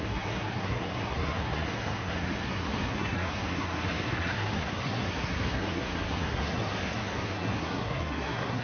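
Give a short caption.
Siemens S700 light rail train.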